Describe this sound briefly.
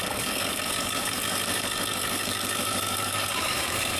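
Small vintage ANFOE tinplate electric motor running on about 4 volts from a bench supply: a steady buzzing whir from its spinning armature, brushes and flywheel.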